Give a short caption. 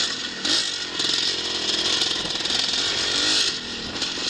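Twinshock motocross bike's engine, close by, revving up and dropping back over and over as it is ridden hard round a dirt scramble track, its pitch rising and falling with the throttle and gear changes.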